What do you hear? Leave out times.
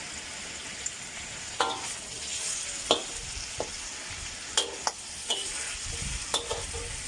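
Chicken and pork pieces sizzling as they are browned in a steel wok, with a metal ladle scraping and knocking against the wok as they are stirred. The sharp taps come irregularly.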